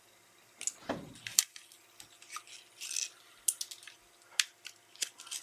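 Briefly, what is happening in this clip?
Support material being picked and snapped off a 3D-printed Rock PLA skull.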